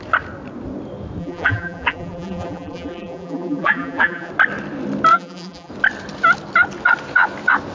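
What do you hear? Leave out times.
Turkey yelping: a few scattered sharp yelps.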